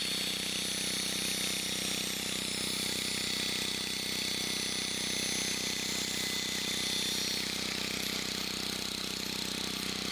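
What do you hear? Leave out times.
Electric angle grinder with a grinding disc running steadily against a steel rail head, grinding away the burr (the extra overhanging edge) on the rail: a continuous high whine of the disc on the steel over the low hum of the motor.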